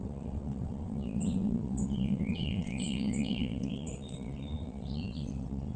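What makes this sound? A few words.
bird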